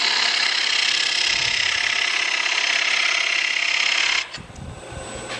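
A turning gouge cutting into a spinning wooden dish on a wood lathe, a steady shaving hiss as the curls come off. The cut stops about four seconds in, leaving the lathe running with a low hum and a few light knocks.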